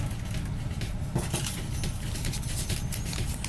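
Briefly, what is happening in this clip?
Paper banknotes being handled: light scattered rustles and clicks over a steady low hum.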